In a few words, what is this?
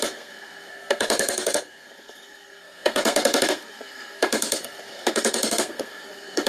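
power chisel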